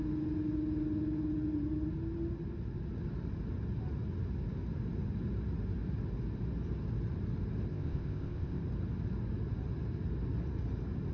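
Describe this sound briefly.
Steady, loud cabin noise of an Airbus A220-100 in flight: a deep rumble of airflow and its Pratt & Whitney PW1500G geared turbofan engines.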